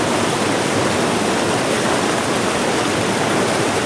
vianden, small dam
On a small dam. The sound of the water rushing down the dam wall as a small water fall. In the background a group of ducks. A dog barking in the more far distance and some cars passing by on the riverside roads.
Vianden, kleiner Damm
Auf einem kleinen Damm. Das Geräusch des Wassers, wie es die Kante wie ein kleiner Wasserfall hinabrauscht. Im Hintergrund eine Gruppe Enten. Ein Hund bellt in etwas weiterer Entfernung und einige Autos fahren auf den Uferstraßen vorbei.
Vianden, petit barrage
Sur un petit barrage. Le bruit de l’eau qui traverse le mur du barrage en formant une petite chute d’eau. Dans le fond, on entend un groupe de canards. Plus loin, on entend un chien aboyer et des voitures roulant sur les routes qui longent la rivière.
18 September 2011, ~15:00